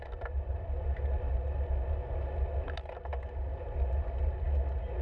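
Wind buffeting a handlebar-mounted camera's microphone on a moving road bike, a loud steady rumble, with short clusters of sharp clicks and rattles about a quarter of half a second in and again about two and a half seconds in.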